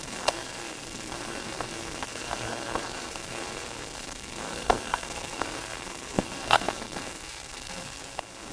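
Heavy rain, a steady muffled hiss heard through a closed window, with a few light clicks scattered through it.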